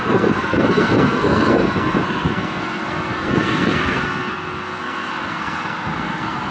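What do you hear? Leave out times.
Kubota DC-105X tracked combine harvester running as it moves across a rice field, a steady diesel machine noise.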